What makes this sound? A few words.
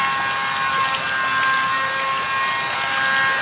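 waves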